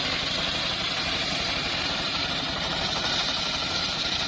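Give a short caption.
Homemade circular sawmill running steadily, its large blade ripping a sengon log lengthwise into boards.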